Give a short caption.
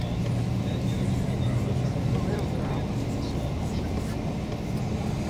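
Steady engine and road rumble heard from inside a moving bus, with indistinct voices in the background.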